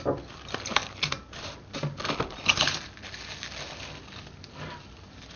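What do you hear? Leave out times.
Plastic cling wrap crinkling as it is stretched and pressed over the rim of a glass mixing bowl, covering bread dough for its first rise.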